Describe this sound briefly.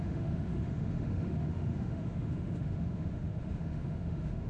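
Jet airliner landing: a steady low rumble of engines and airflow with a steady whine.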